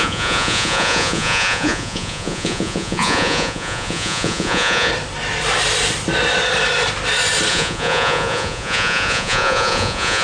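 A man breathing hard through a set of barbell curls, heavy breaths roughly every second. A low knock near the end as the loaded barbell is set on the bench.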